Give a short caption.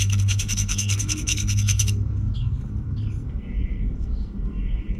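A small songbird calling: short falling chirps and several rapid trills.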